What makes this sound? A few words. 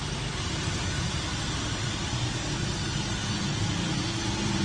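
traffic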